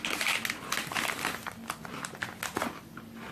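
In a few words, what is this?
plastic wrapper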